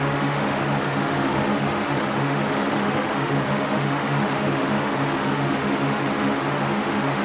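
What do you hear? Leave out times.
Mastercraft metal floor fan running steadily at constant speed: an even rush of moving air over a steady low motor hum.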